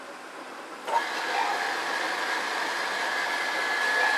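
Summit 24 x 80 lathe's cross slide moving under power rapid traverse: a click about a second in, then a steady whine with a single high tone that stops just before the end.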